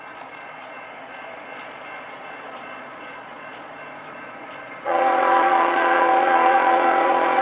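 Approaching BNSF locomotive, with its steady rumble far off. About five seconds in, its air horn sounds one long blast of several notes at once, lasting about three seconds, then stops.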